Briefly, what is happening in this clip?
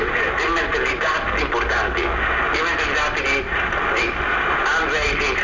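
A person talking continuously, heard through a mobile phone, so the voice sounds thin and narrow, with a steady low hum underneath.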